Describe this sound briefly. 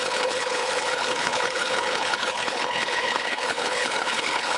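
Plugged-in electric motor of a homemade GoPro test skid running steadily, swinging a long steel bar. It gives a steady hum with a fast rattle running through it.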